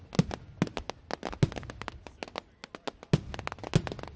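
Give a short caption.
Fireworks display.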